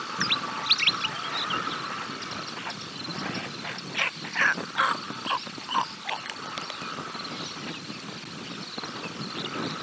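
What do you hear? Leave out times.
White stork chicks calling while the adult feeds them.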